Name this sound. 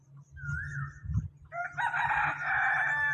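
rooster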